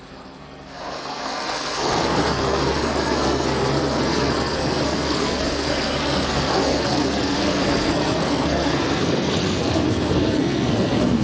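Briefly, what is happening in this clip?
Automatic car wash machinery working over a car, heard from inside the cabin.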